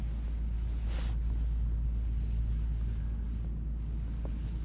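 Wind buffeting the microphone, a steady low rumble, with a brief faint rustle about a second in.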